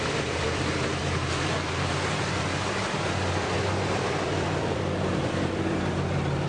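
Jeep Grand Cherokee's 5.2-litre V8 running at steady revs under load while its big off-road tyres churn through mud and snow. The engine note stays even throughout, under a thick rushing noise from the tyres and mud.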